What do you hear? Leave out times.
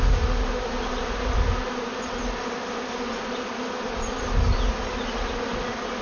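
Honeybee swarm buzzing, a steady many-toned hum as the bees crowd over a bait hive's entrance holes and file into the swarm trap. A low rumble comes and goes underneath.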